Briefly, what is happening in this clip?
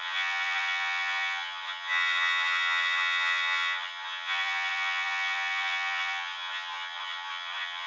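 Several OO gauge DCC sound-fitted diesel locomotive models (Class 37, 50 and 66) ticking over together through their small onboard speakers: a thin, steady engine sound with no bass.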